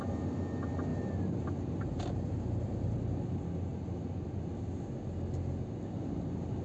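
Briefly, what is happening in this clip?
Scania R500 truck cruising at motorway speed, heard from inside the cab: a steady low drone of engine and road noise.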